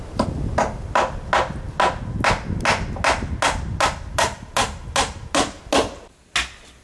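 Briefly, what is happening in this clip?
Hammer driving nails into a wooden plank on a log cabin wall.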